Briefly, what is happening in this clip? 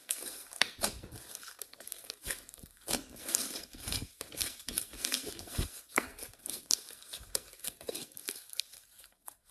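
Hands squishing, stretching and folding a large batch of glossy pink slime: dense, irregular sticky crackles and pops.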